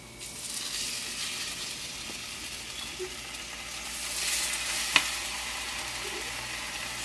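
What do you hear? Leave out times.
Raw pork ribs sizzling in hot oil and garlic in a nonstick pan as they are laid in with tongs, piece by piece.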